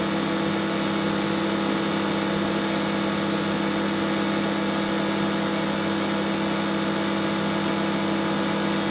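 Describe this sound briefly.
Microwave oven running with a steady hum, which cuts off abruptly as the timer reaches zero.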